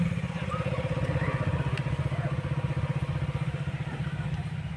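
A vehicle engine running steadily at low revs close by, a fast, even throb with no revving.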